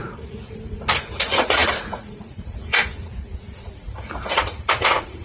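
Costume fairy wings being handled and fitted on: short rustles and light clicks, with one sharper click about three seconds in.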